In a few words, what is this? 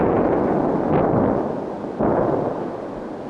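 explosion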